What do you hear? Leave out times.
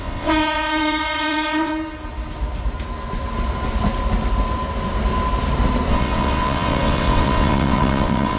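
Horn of an approaching pair of Indian Railways WAG-9 electric locomotives.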